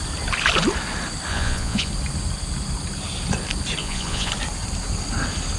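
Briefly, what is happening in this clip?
Light water splashing as a small hooked fish is played at the surface, over a low rumble of wind or handling on the microphone and a steady high insect drone.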